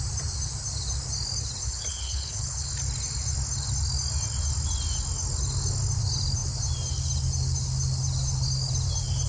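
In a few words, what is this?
insects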